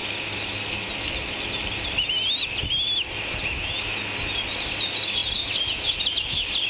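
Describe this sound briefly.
Raptor chick's high-pitched begging chirps, repeated rapidly and almost without pause, over a low rumble.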